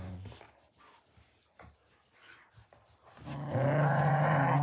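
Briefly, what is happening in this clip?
Beagle puppies growling in play during a tug-of-war.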